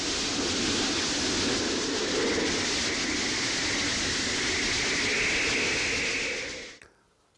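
Strong wind blowing steadily, a wide rushing noise with a slowly wavering higher whistle in it; it fades out about six and a half seconds in.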